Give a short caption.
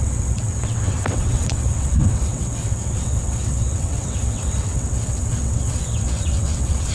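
Steady high-pitched insect chorus, a continuous even drone.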